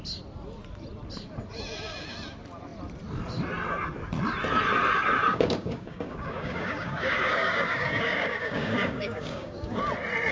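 Horses whinnying: several drawn-out high calls, one about one and a half seconds in, a longer one from about the middle, and another in the second half, over a background of voices.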